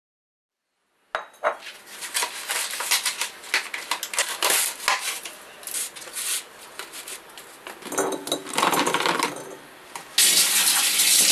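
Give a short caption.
Cherry tomatoes being washed at a kitchen sink. A rattling clatter of tomatoes and dishes comes first.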